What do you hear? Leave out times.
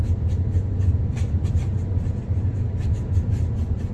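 Thin paintbrush scrubbing paint around a foam tray while mixing colour: a quick series of soft scratchy strokes over a steady low hum.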